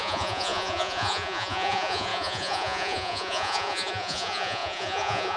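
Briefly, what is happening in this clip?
Basketball game in play on a hardwood court: the ball being dribbled, with many short sneaker squeaks on the floor and arena chatter behind.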